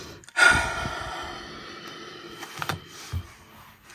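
A woman's long sigh starts about half a second in and fades away over a second or so, followed by a couple of faint taps.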